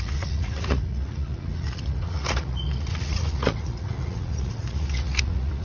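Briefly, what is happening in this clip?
Steady low rumble of shop background noise, with a few faint, scattered clicks and knocks.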